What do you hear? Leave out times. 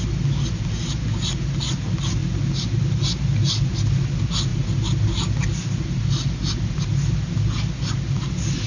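Pencil sketching on thick sketchbook paper: quick scratchy strokes, one after another, with a steady low hum underneath.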